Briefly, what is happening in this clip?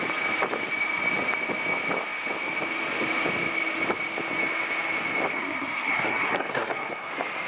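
Boeing 747-400 jet engines at takeoff thrust on the takeoff roll.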